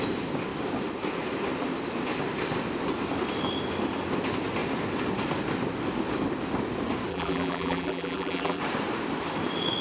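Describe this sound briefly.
A train rolling through the station's pointwork: a steady rumble of wheels on rails with faint clicks over the joints.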